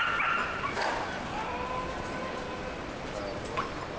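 Two or three short, high yelps in quick succession, like a small dog yapping, over steady street noise. A sharp knock comes about a second in, then a faint steady tone for a couple of seconds.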